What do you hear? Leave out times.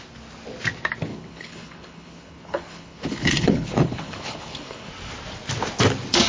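Split firewood knocking and clattering as pieces are handled and dropped into a Solo Stove stainless-steel fire pit. A few light clicks come first.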